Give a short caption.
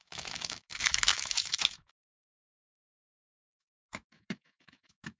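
Plastic chocolate-bar wrappers being torn open and crinkled, in three loud bursts.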